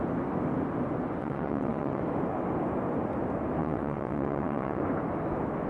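Steady city ambience heard from a high open-air rooftop: an even, dull rush with no distinct events.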